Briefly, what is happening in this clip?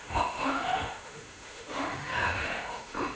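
Domestic pigs in their pens grunting on and off.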